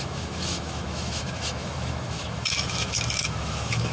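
Kente cloth rustling and rubbing as it is twisted and tied into a headwrap, with a cluster of short scratchy rustles from about two and a half seconds in. A steady low rumble runs underneath.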